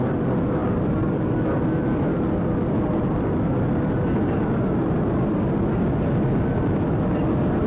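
Inside a police patrol car driving at over 100 mph: steady, heavy road, wind and engine noise, with a siren wailing faintly, slowly rising and falling, beneath it.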